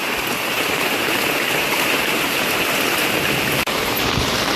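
Heavy monsoon rain falling steadily.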